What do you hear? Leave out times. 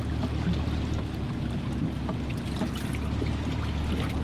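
Boat engine running steadily at low speed, a low hum, with a few short knocks and clicks from tackle being handled on deck.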